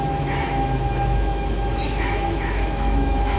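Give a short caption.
Siemens C651 metro car heard from inside: the GTO-VVVF inverter and traction motors whine in several tones that slide steadily down in pitch as the train slows, over a steady rumble of wheels on track.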